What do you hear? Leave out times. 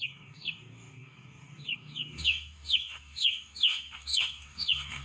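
Chick peeping.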